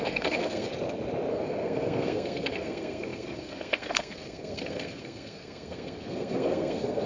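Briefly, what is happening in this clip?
Mountain bike descending a rocky gravel singletrack, heard from a helmet camera.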